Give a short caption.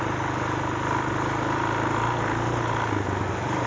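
ATV engine running under way along a dirt trail.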